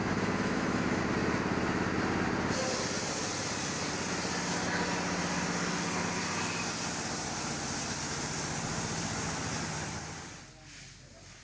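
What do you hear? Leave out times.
Engine-driven sawmill machinery running steadily at a woodworking shed, with two long stretches of a louder, higher hiss as a timber beam is pushed through and cut.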